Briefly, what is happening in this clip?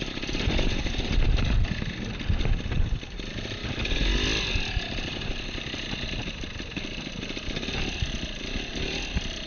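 Trials motorcycle engine running at low speed under repeated throttle blips.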